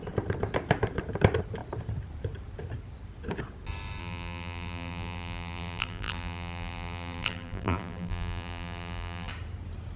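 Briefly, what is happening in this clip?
Small clicks, taps and knocks of a soldering iron, wires and fingers against a metal panel and potentiometer lugs during hand soldering, over a low steady hum.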